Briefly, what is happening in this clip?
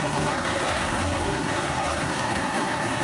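Electric kitchen blender motor running steadily while blending milk with bananas, dates and almonds into a shake.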